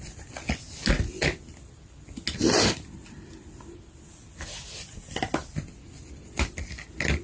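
Scattered small clicks and rustles of makeup items being handled and searched through, with one louder, longer rustle about two and a half seconds in.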